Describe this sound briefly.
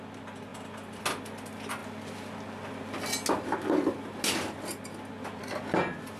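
MIG welder arc crackling on a square steel tube.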